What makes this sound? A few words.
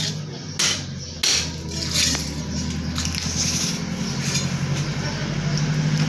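butcher's knife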